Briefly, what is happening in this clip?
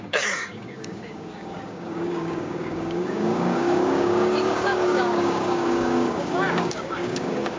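Range Rover Classic's Rover V8 engine heard from inside the cabin, working harder as the truck climbs a dirt slope off-road.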